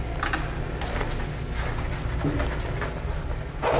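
A urine stream splashing into a porcelain urinal over a steady low room hum, with a sharp loud knock just before the end.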